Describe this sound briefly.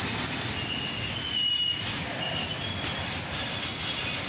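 A freight train of petrol tank wagons rolling past: the wheels rumble on the rails with a wavering high-pitched wheel squeal throughout.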